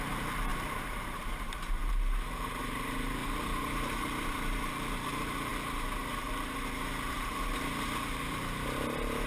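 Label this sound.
dirt bike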